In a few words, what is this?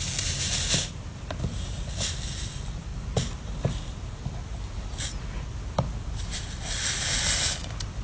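soldering iron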